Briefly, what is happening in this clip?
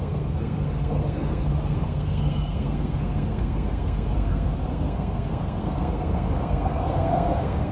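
Running noise of an MTR Q-Train heard from inside the passenger car.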